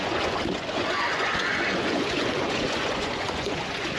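Steady rushing noise of wind and water along the shoreline, with a few faint clicks.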